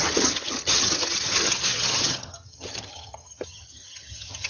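Close rustling and crinkling for about two and a half seconds, as grass and ferns brush against the microphone, then quieter with a few faint clicks. A brief low sound comes right at the start.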